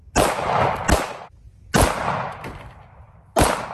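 9mm pistol fired four times in quick, uneven succession, each sharp shot followed by a short echo.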